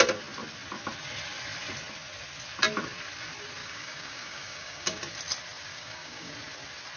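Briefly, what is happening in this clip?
Chicken pieces sizzling in soy sauce in a frying pan, a steady hiss.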